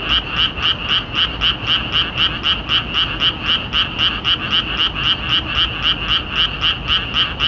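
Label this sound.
frog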